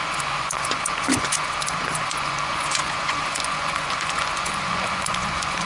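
A person eating chicken wings with her fingers: irregular wet smacks and clicks of chewing and lips.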